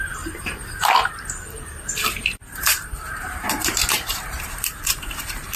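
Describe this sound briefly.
Irregular sharp clicks and crackles of a knife cutting through shallots and garlic and their papery skins being peeled off by hand.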